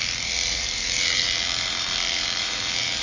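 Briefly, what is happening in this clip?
Electric pet clipper running steadily with a constant motor hum and blade buzz as it shaves through a dog's matted coat.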